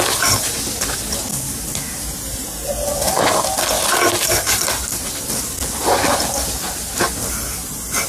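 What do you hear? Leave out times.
Chalk blocks crushed and crumbled by hand in a bowl of water, crunching and crackling in irregular bursts.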